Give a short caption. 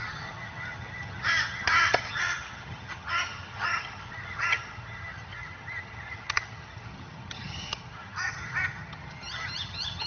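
Birds calling repeatedly, including crow-like cawing and a run of rapid chattering notes.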